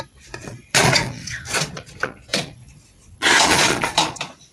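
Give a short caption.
Kitchen tap running into a stainless-steel sink while something is rinsed under the stream, with a few knocks.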